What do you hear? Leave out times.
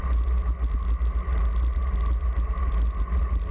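Wind rushing over the microphone of a GoPro on a moving road bicycle.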